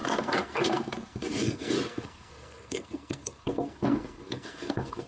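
Steel parts of a homemade single-shot rifle action being handled on a wooden board: scraping and sliding at first, then a string of sharp metal clicks and taps near the end.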